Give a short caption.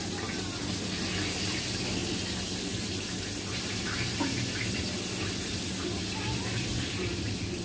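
Banga mary fish frying in hot oil in a pot.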